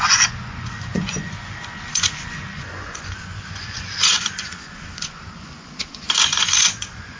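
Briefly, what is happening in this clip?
Small metal engine parts being handled while the camshaft comes out of a Honda ATC 200S engine: scattered light clinks and scrapes over a low rumble.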